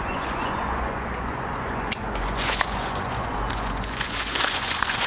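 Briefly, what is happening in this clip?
Bubble-wrap packaging crinkling and crackling as hands handle and unwrap it.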